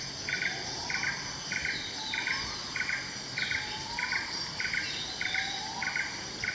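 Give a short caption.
Tropical rainforest chorus.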